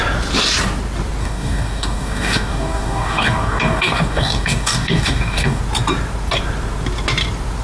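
Front brake caliper of a 2003 Volkswagen Transporter being worked off its disc and pads: a run of light, irregular metallic clicks and knocks, with a brief squeak about three and a half seconds in.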